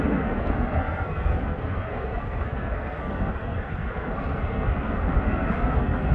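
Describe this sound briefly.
Lava fountain at the erupting Fagradalsfjall vent: a steady low roar, mixed with wind buffeting the microphone.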